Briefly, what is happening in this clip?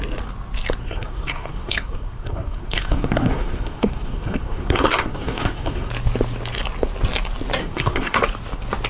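Close-up eating sounds of a soft, thawed frozen matcha cream cake: wet chewing and biting, with many scattered short clicks of a plastic fork against a plastic tub.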